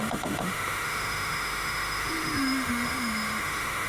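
A quick run of about six sharp clicks or knocks in the first half second, then a faint steady hum with a thin high whine over it.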